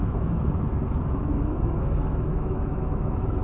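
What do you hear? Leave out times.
Scania DC9 five-cylinder diesel of a Scania K230UB single-deck bus, heard from inside the passenger saloon, settling to a steady idle as the bus comes to a halt at a red light.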